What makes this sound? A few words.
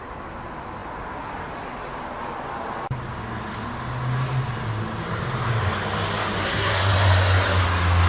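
vehicle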